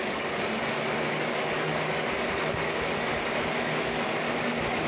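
Box fan running: a steady rush of air with a low motor hum, growing louder over the first couple of seconds and then holding steady.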